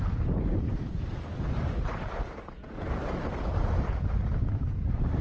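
Wind buffeting the microphone of a skier's camera during a fast downhill run, with the hiss and scrape of skis turning on packed, chopped-up snow swelling and fading every second or so. The rush drops briefly about halfway through.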